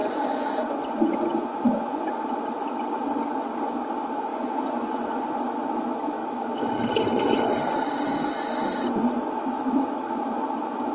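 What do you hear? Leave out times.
Scuba diver breathing through a regulator, heard underwater.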